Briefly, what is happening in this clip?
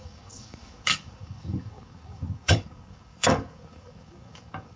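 Meat cleaver chopping through pumpkin and knocking onto a wooden log chopping block: about six sharp chops at irregular intervals, the last one fainter.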